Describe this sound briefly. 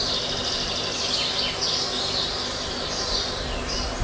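Birds chirping and twittering outdoors over a steady low rumble, the whole played back slowed to a tenth of normal speed.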